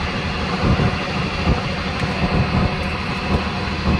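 Fishing boat's engine running, a steady low rumble with hiss.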